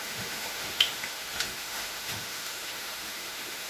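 Samosas deep-frying in a pan of hot oil: a faint, steady sizzle, with a sharp click about a second in and a smaller one shortly after.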